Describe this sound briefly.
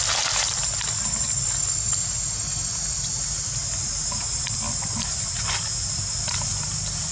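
Steady high-pitched chirring of insects in the trees over a low background rumble.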